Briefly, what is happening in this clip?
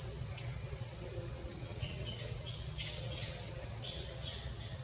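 Steady, high-pitched drone of insects in the forest, one unbroken tone throughout.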